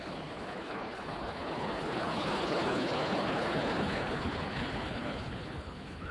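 Sea surf breaking on a beach: a rushing wash of water that swells to its loudest about halfway through and then eases off, with some wind on the microphone.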